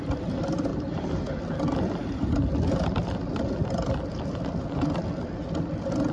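Bicycle riding on a paved road: a steady rush of wind and tyre noise, with scattered mechanical ticking and rattling from the bike.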